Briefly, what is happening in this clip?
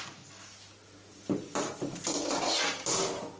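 A mains plug is pulled and its cable handled and laid on a metal bench top.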